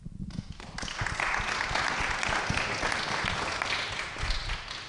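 Audience applauding, building up within the first second and thinning out near the end, with single sharp claps standing out from the patter.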